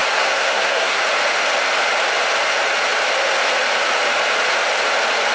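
Steady, even rushing hiss of water flowing through the inline pipe turbine's pipework, with no low rumble and no change throughout.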